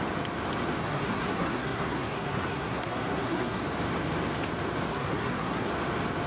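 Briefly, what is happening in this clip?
Steady, loud noise at a fully involved structure fire: the building burning, with fire engines running.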